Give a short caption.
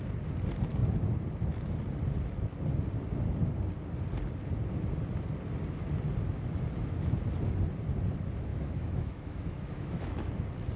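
Wind buffeting the microphone on a moving bicycle: a steady low rumble, with a few faint clicks scattered through it.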